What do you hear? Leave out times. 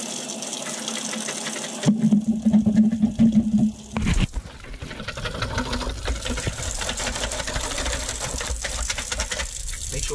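Kitchen tap running into a plastic bowl while a wire whisk beats a thin white mixture in it, with a quick rattling whisk stroke throughout.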